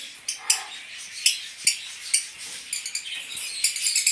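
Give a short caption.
A group of Fischer's lovebirds chattering: many short, high-pitched chirps, some in fast runs.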